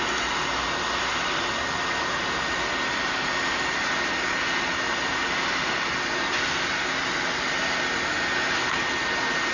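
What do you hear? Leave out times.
Electric heat gun running steadily, its fan blowing with a high whine as it heats a clear plastic strip to soften it.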